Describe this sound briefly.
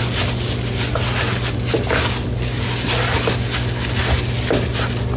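Hands rubbing seasoning into raw turkey wings: soft, irregular rubbing with a few light clicks, over a low steady hum.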